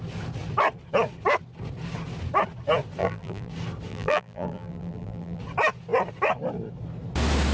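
Siberian husky barking in short bursts of two to four, about a dozen barks in all, over a steady low hum. Near the end the sound cuts to a steady hiss.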